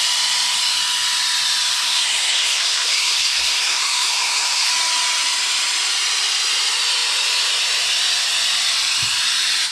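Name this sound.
paint sprayer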